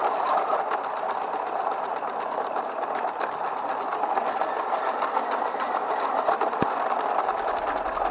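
Lego electric train running at full speed on plastic track, heard close up: a steady, fast clatter from its small motor, gears and wheels.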